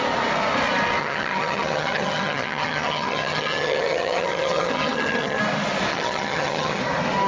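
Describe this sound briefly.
Formula 1 cars running on the circuit, passing one after another, their engine notes rising and falling in pitch with each pass.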